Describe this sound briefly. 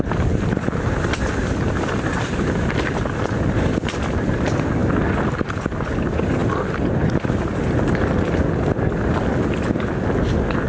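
Mountain bike descending a rocky dirt singletrack at speed: wind rushing over the microphone, tyres rolling over rock and dirt, and the bike rattling over the bumps.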